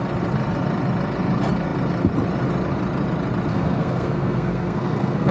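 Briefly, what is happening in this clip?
A New Holland tractor's engine running steadily while its front loader lifts and carries a wooden solar kiln, with scattered knocks and clatters.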